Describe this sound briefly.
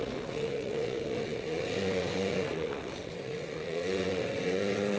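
Ski-Doo Summit X 800R E-TEC two-stroke twin snowmobile engine running under load, its revs rising and falling with the throttle.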